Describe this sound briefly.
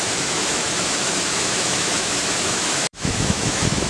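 Steady rushing of a tall waterfall pouring onto rocks.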